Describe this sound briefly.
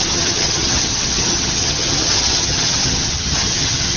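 Large whirlpool sucking river water down into a lock's submerged filling intake, a loud steady rushing with irregular low rumbling. The vortex forms because the intake pipes are drawing water in to fill the lock chamber.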